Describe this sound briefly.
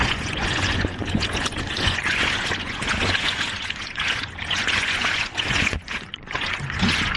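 Whitewater rapids rushing past a kayak at high water, growing steadily louder.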